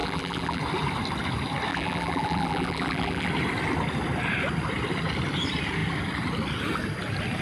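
Small ditch stream flowing fast with muddy rainwater, a steady rush of running water. The usually dry channel is swollen with overflow from a larger river after heavy overnight rain.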